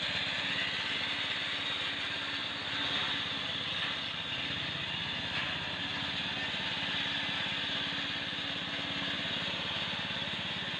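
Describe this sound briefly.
Small petrol engine of a homemade walk-behind grass cutter running steadily at working speed while it is pushed through tall grass.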